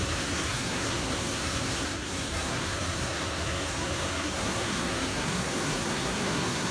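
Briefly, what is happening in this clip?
D&S Super 5000 in-bay automatic car wash spraying water over a car: a steady hiss of spray over the steady hum of the machine's motors.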